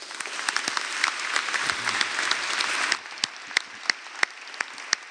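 Audience applause that starts at once and is full for about three seconds, then thins to scattered single claps and fades away.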